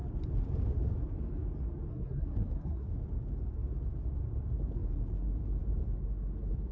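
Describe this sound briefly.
Steady low rumble of road and engine noise inside a moving vehicle's cabin.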